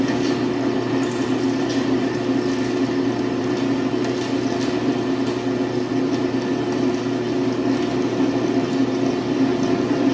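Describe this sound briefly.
Drill press running steadily while a twist bit is fed through stacked steel plates, cutting half-inch holes. A steady motor hum, with an occasional light click.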